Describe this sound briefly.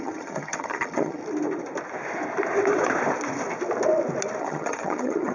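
Racing pigeon cooing, low and wavering, with a few sharp clicks.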